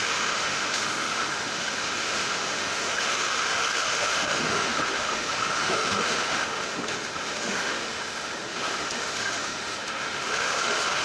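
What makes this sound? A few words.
ocean waves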